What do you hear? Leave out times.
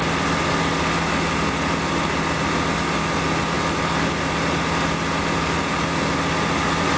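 Light aircraft's engine and propeller running steadily in flight, over an even hiss.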